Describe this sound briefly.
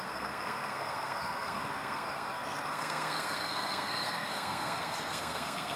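E-flite Mini Ultra Stick RC plane's electric motor and propeller droning steadily in flight.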